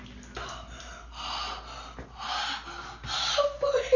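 A boy gasping heavily from the cold just after getting out of an ice bath, with about three loud breaths roughly a second apart.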